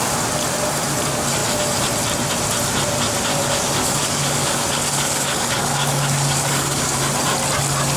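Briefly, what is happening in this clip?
Water hissing steadily from a garden hose's sprayer gadget on a toy pool slide, splashing into the pool.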